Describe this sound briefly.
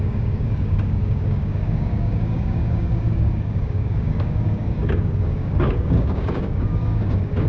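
Forklift engine running steadily, with a cluster of sharp metallic clanks as its forks work at a heavy steel roll on a wooden truck deck.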